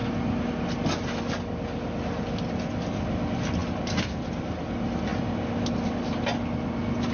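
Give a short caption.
Steady hum of a small fishing boat's machinery while a gill net is hauled aboard, with sharp knocks and clacks about half a dozen times.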